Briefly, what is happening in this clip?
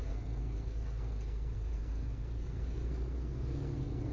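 Motorcycle tricycle's engine running steadily, heard from inside the sidecar cab with road rumble. Short voice-like calls rise above it a few times.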